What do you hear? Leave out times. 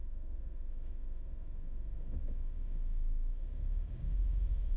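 Car driving at highway speed: a steady low rumble of engine and tyres on the road.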